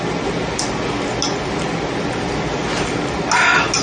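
Eating sounds: a person chewing a mouthful of food, with a few faint fork clicks and a brief louder rasp about three and a half seconds in.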